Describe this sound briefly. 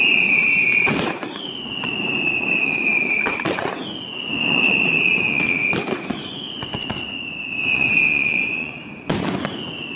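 Fireworks display.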